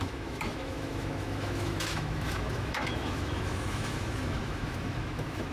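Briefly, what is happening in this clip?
Street noise with a motor vehicle engine running steadily and a few sharp clacks.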